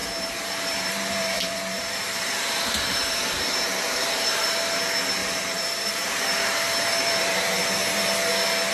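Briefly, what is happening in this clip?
Corded upright vacuum cleaner running steadily over carpet: a dense rushing noise with a constant motor whine.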